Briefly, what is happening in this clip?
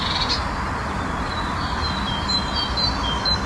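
Small birds singing: repeated phrases of short, high chirps, over a steady outdoor background hiss.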